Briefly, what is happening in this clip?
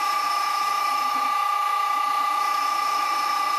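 Vintage Karger lathe running at about 510 RPM from a VFD-driven motor, giving a steady high whine.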